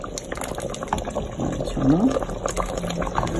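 Thick meat-and-onion sauce bubbling at a steady boil in a pot on a gas stove, with many small irregular pops.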